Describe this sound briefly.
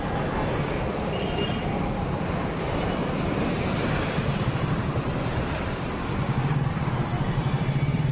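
Road traffic in a flooded street: vehicle engines running, with water sloshing under wheels.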